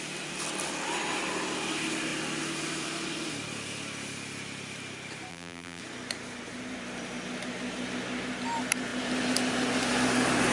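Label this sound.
vehicle engine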